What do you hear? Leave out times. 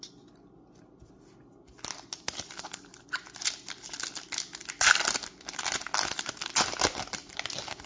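Light, scattered clicks of trading cards being handled.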